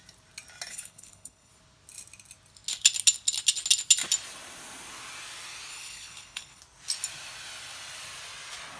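Hand torch on a yellow MAP gas cylinder being lit: a rapid run of sharp igniter clicks about three seconds in, then the steady hiss of the burning gas. The hiss cuts out briefly about two-thirds of the way through and comes back after a couple of clicks.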